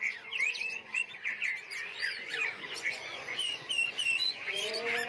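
Caged songbirds singing a dense, continuous run of quick, varied whistles and chirps, with a lower rising note near the end.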